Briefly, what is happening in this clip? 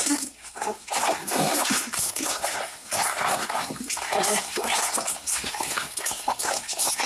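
Irregular splashing and sloshing of muddy water as a fishing net is hauled in by hand, with fish in the catch.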